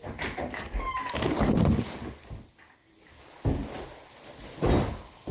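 A potted fern being carried and set down: leafy fronds rustling, with a heavy thump about a second in and another knock about four and a half seconds in. A few short, high squeaks sound near the start.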